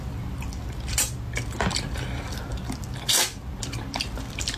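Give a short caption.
Chewing and biting on soft-shelled turtle meat gnawed off small bones, with irregular sharp, wet mouth clicks and smacks.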